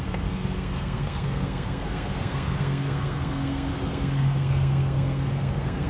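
A motorboat engine droning steadily across open water, a low hum that fades and returns every second or so. Low rumbling noise from wind on the microphone runs underneath.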